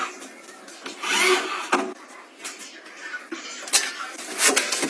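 Handling noises of a toilet seat and a bin: clatter and rustling of tissue paper being pushed into the bin, with a few sharp clicks near the end.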